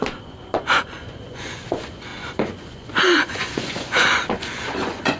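A woman gasping and breathing hard in shock after being hit in the mouth, with a sharp voiced gasp about two and a half seconds in and a shaky breath about a second later.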